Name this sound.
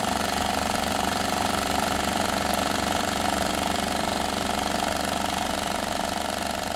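machine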